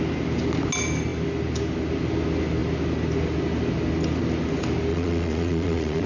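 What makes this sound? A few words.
cutlery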